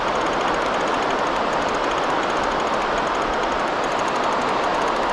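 Fishing reel being wound in steadily while a hooked fish is played on a beachcaster: a continuous whirring with a fast, faint ticking.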